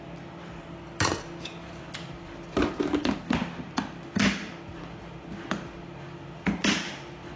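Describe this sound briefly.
Clear plastic storage box with snap-on latch clips being unclipped, opened and handled, giving a series of sharp plastic clicks and knocks, with a metal cup scooping and pouring raw rice grains in between, a rustling hiss.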